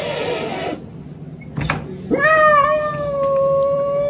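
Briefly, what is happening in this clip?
Angry cat yowling: two long, drawn-out, steady growl-yowls.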